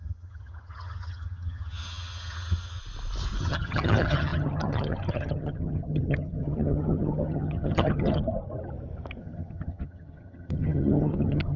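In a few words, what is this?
scuba bubbles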